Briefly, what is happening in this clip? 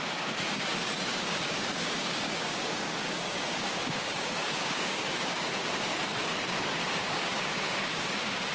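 Ocean surf breaking on a rocky shore, mixed with wind through grass and trees.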